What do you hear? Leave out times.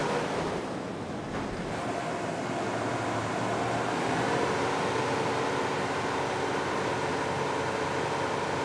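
Turbocharged Toyota 1HZ straight-six diesel held under load on a chassis dyno at about 2,800 rpm, with a steady rush of noise over the engine note.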